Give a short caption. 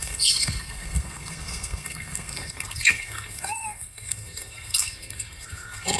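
Rhesus macaques feeding in a group, giving scattered short calls and squeaks.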